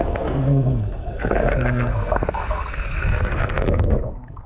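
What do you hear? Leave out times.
Muffled underwater rumbling and gurgling of river water, picked up by a camera held under the surface, with scattered clicks and knocks and a few short low falling glides.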